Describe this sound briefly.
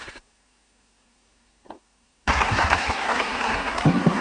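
Audience applauding.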